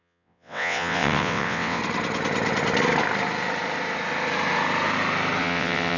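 Small four-stroke petrol generator engine starting on a pull of its recoil starter, catching at once about a second in and running steadily at its governed speed, set to hold 3000 rpm for 50 Hz output. It stops and dies away near the end.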